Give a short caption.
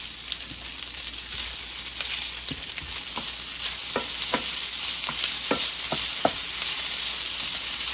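Steak fried rice sizzling in a nonstick skillet as a wooden spatula stirs and scrapes it, with frequent clicks and taps of the spatula on the pan.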